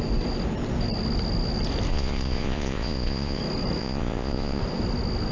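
An insect's high, thin trill, sounding in stretches of about a second and a half with short breaks, over a steady low rushing noise.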